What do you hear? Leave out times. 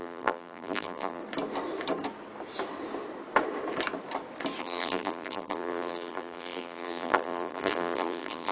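Irregular clicks and small knocks from hand work on a motorcycle's front brake during bleeding.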